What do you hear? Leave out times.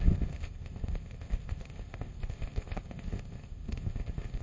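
Wind buffeting a GoPro microphone as a Specialized Enduro carbon mountain bike rolls fast down a dry dirt and rock trail, with tyres crunching and the bike clattering and clicking over bumps and stones.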